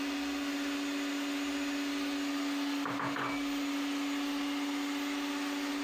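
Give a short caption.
Electric hand mixer motor running at one steady pitch.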